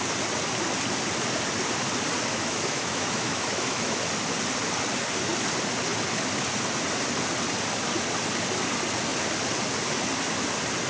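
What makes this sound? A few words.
stream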